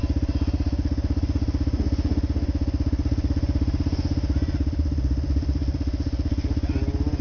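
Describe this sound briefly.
Motorcycle engine idling steadily at a standstill, a constant low running sound close to the microphone.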